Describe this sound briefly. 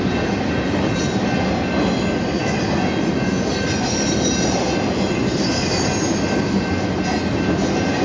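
Double-stack intermodal well cars of a freight train rolling past close by: a loud, steady rumble of steel wheels on rail, with intermittent high wheel squeals.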